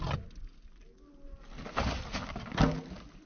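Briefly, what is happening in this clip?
Dry brushwood and branches crackling and snapping in repeated bursts as they are pulled and pried from a pile, with knocks between.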